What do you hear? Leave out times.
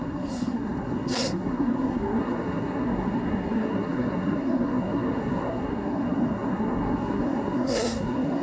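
Christ rollover car wash gantry running with a steady low machine hum.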